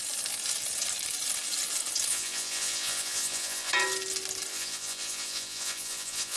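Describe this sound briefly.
Butter sizzling and crackling as it melts in an enamelled steel pan, stirred with a wooden spatula.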